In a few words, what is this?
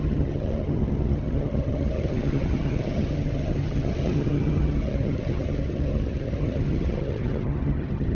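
wind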